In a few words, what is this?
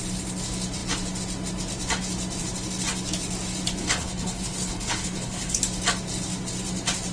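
computer mouse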